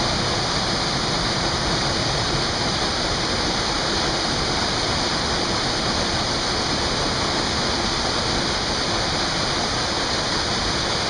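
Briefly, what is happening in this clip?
Small waterfall rushing steadily down a narrow rock slot.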